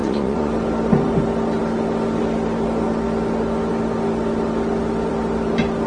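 A steady electrical hum, with a few faint clicks and taps as a metal cake tin is set down on a metal baking tray.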